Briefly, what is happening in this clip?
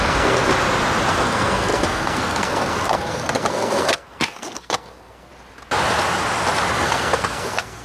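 Skateboard wheels rolling over concrete with a steady rumble, broken by sharp clacks of the board's tail popping and landing.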